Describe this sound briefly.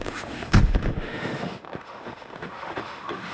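Ice skate blades scraping and carving on outdoor rink ice, in repeated swelling strokes.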